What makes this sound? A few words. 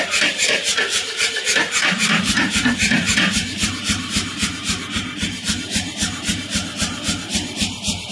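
power hammer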